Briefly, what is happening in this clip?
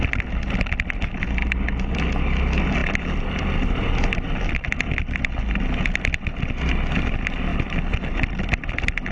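Small single-cylinder pit bike engine running and revving up and down as the bike is ridden hard, with frequent sharp rattles and knocks as it goes over the bumps.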